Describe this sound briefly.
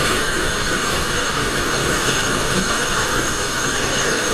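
Cordless drill running continuously under load, boring a hole through a caravan cabinet's wooden side panel.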